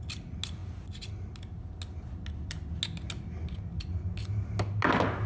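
Light, sharp clicks and taps from small encoder parts being handled on a workbench. About five seconds in comes a single louder, brief scraping rustle.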